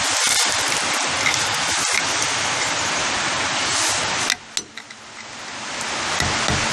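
A steady hiss, then a few sharp metallic clicks, two about four and a half seconds in and four close together near the end. The clicks are a flathead screwdriver tip striking a trailer axle's cotter pin and spindle nut as the pin's legs are bent over to lock the nut.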